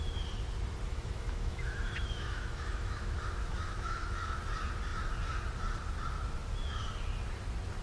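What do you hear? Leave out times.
Birds calling from the surrounding woods: short descending whistled notes repeated in pairs.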